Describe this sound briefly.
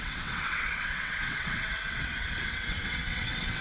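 Axi 5345/14HD brushless electric motor of an electric-converted Babetta 215 moped whining at cruising speed, several steady whine tones drifting slowly in pitch. Wind buffets the helmet-level action-camera microphone with a low rumble underneath.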